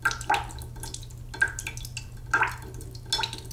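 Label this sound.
plate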